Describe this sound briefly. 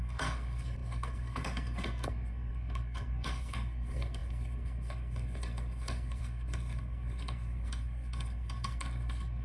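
Scattered sharp clicks and taps of a precision screwdriver loosening the bottom-case screws of a laptop, its tip and the small screws knocking on the hard case, over a steady low hum.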